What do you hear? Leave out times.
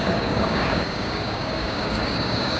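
A low-floor articulated tram passes close by.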